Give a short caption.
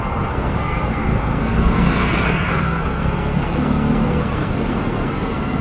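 Motorcycle engine running in city traffic, its pitch drifting up and down with speed, over steady road and wind noise.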